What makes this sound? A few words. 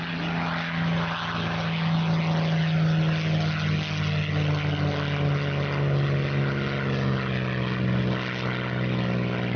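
aircraft engine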